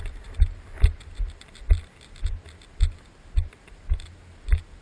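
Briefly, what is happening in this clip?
Footsteps of a person walking on a gravel track.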